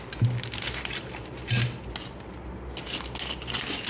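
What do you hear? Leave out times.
Thin plastic parts bag crinkling as it is handled and opened, with small plastic building pieces clicking against each other and the table.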